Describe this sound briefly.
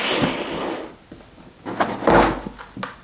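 Cardboard box being opened by hand.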